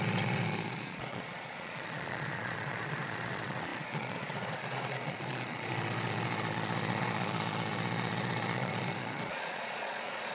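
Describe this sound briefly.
Electric hand mixer running steadily, its beaters whipping eggs and sugar into a sponge-cake batter.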